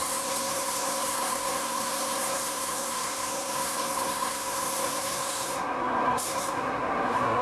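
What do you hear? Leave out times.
Compressed-air paint spray gun hissing steadily as it sprays a car's hood.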